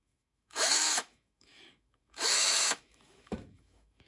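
Power drill run in two short bursts, about a second and a half apart, the motor speeding up and winding down each time, spinning an old grimy screw wrapped in a rag to clean it.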